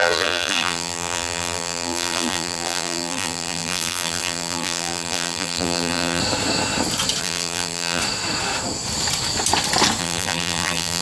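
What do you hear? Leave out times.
Crickets chirring steadily on two high tones through most of the stretch.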